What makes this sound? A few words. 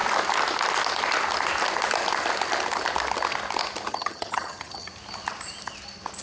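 applause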